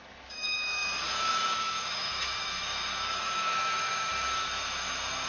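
CNC milling machine spindle starting up about half a second in and then running at a steady speed, a steady whine of several high tones. There is a single faint tick about two and a half seconds in.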